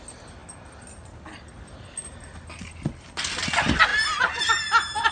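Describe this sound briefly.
Goose honking.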